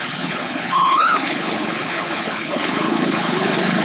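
A baby macaque gives one short squeaky call about a second in, rising in pitch, over a steady outdoor background hiss; a low hum grows louder near the end.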